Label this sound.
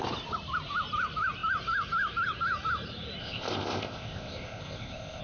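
bird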